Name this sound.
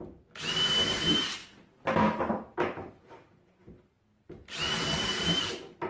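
drill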